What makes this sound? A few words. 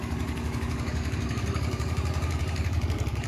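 engine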